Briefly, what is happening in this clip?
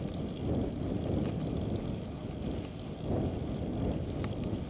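Wind buffeting the microphone of a camera carried on a moving bicycle: a continuous low rumble that gusts up and down.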